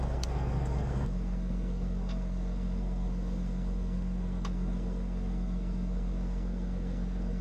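Boat engine running steadily, its note shifting slightly about half a second in, with a few faint clicks.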